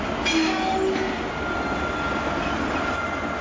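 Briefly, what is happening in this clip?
An Intercity 125 HST with its Class 43 diesel power cars running slowly into a station, with engine and wheel noise.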